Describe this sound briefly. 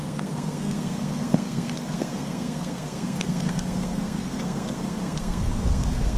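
Light rain falling on a small woodland pond, many scattered drops ticking on the water surface over a low rumble.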